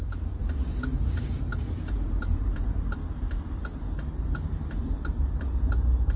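Car turn-signal indicator ticking steadily, about three clicks a second, over the low rumble of the car, heard inside the cabin.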